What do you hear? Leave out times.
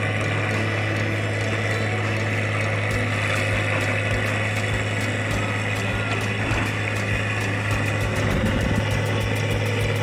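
Tractor engine running at a steady speed, a constant low hum with no change in pitch.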